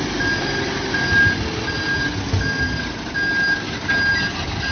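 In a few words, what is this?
reversing alarm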